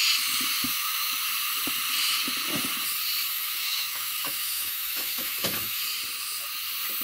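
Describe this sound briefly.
Scattered soft knocks and scuffs from handling a woven bamboo basket and pulling on rubber boots, over a steady high hiss.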